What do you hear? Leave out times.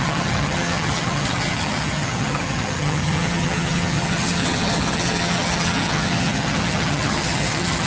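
Road traffic on a wet street: vehicle engines passing over a steady hiss of rain and tyres.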